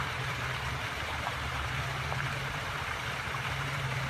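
Steady rushing splash of a pond fountain, with a low steady hum underneath.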